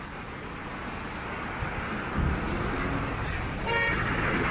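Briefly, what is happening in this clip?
Road traffic on a rain-wet street: a steady hiss of tyres and engines that grows louder as a vehicle comes close.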